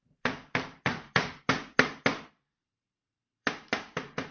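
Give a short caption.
Rubber mallet knocking a laminated chipboard panel down onto wooden dowels, driving a dowel joint closed.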